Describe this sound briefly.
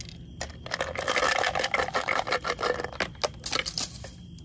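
Scraping, crunching and rustling of footsteps on rocks and dry brush and of a capped plastic tube container being handled.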